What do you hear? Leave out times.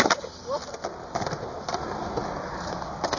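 Skateboard wheels rolling on hard ground, broken by several sharp clacks of the board hitting and landing.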